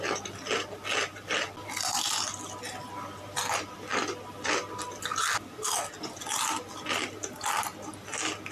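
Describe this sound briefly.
Close-up chewing of a crispy peanut cracker (keropok).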